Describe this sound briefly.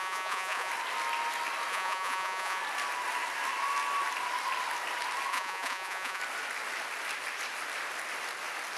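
Audience applauding steadily for a long stretch.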